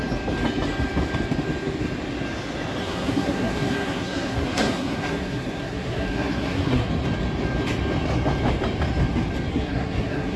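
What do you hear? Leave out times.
Long freight train of tank cars and covered hoppers rolling past: steel wheels rumbling and clacking over the rail joints, with an occasional sharp clank.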